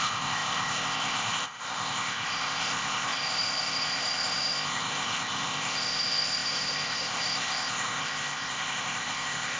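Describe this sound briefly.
Belt grinder running steadily while a steel knife blade forged from an Allen wrench is ground against its abrasive belt.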